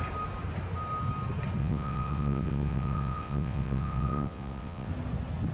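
A construction vehicle's reversing alarm beeping steadily about once a second, five beeps, stopping about four and a half seconds in, over a low rumble.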